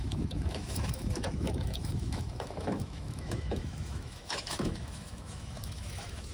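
Keys jingling and clicking against a Toyota pickup's driver door lock, then two sharp latch clicks a little past halfway as the door is unlatched and pulled open, over a low rumble.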